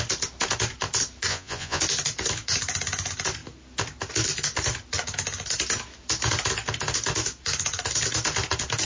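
Fast typing on a low-profile computer keyboard: a rapid run of key clicks, broken by a few short pauses.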